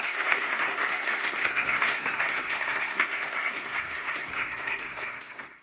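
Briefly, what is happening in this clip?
Audience applauding.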